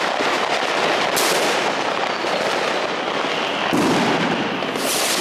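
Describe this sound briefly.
Dense, continuous crackle of fireworks and firecrackers going off all around, with a few louder bangs standing out.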